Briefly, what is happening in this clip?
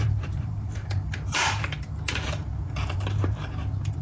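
Irregular sharp clicks and taps of an orchid, its pot and a glass vase being handled during repotting, about a dozen in all.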